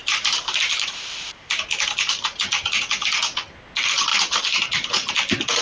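Fast typing on a computer keyboard: quick runs of keystrokes, broken by two short pauses about one and a half and four seconds in.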